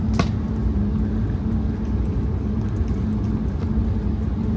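Steady rain falling on the trees and pattering on a van's awning, with a faint steady hum underneath and a single sharp tap about half a second in.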